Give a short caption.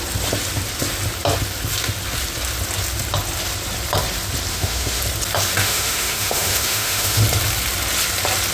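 Diced chicken and green peppers sizzling in hot oil in a non-stick frying pan, while a wooden spoon stirs them and knocks against the pan in frequent sharp clicks.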